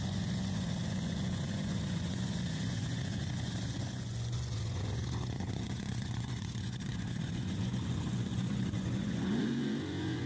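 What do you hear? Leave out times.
Top Fuel dragster engines, supercharged nitromethane-burning V8s, running loudly at idle.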